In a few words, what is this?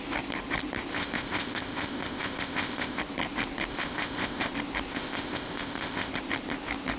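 ear pick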